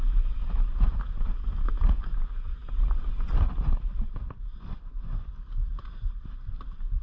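Mountain bike riding a rough dirt and rock trail: wind buffeting the camera microphone under a rapid patter of clicks and knocks as the bike rattles over bumps. The rattling is densest over the rocky stretch and thins out about four seconds in, on smoother dirt.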